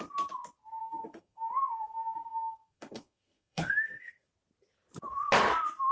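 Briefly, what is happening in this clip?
A person whistling a tune in short phrases.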